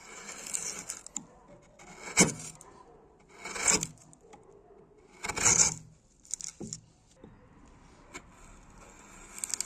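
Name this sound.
gouge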